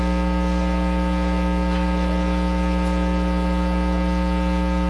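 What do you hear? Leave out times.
Steady electrical mains hum: a constant low buzz with many evenly spaced overtones, unchanging throughout.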